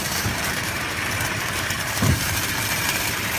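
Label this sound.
train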